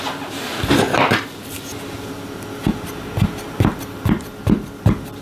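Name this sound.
measuring cup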